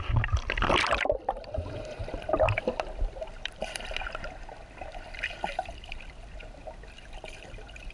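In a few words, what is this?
water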